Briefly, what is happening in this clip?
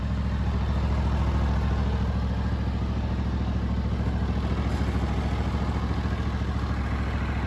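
2003 John Deere GX345 garden tractor's 20 hp liquid-cooled two-cylinder Kawasaki FD611V engine running, its speed changing.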